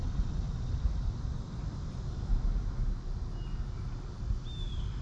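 Steady outdoor river ambience: a low rumble and hiss with a faint insect drone. Two short high chirps come in the second half.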